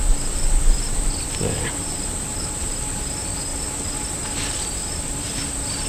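Steady high chirring of crickets, with a faint repeating chirp above it. Soft handling noises come from an aluminum crank-seal retainer plate being worked by hand, and there is a sharp light click near the end.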